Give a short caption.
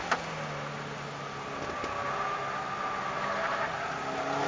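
Westfield sports racing car's engine heard from the open cockpit, accelerating hard with two quick upshifts, each a short drop in pitch before it climbs again.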